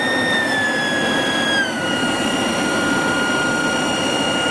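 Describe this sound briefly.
Side channel blower's impeller screaming as a variable frequency drive sets its speed, with the pitch following the drive frequency.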